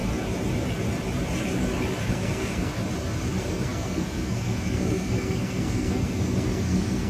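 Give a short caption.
Steady low rumbling drone with faint held tones above it, an ambient 'sound of space' track.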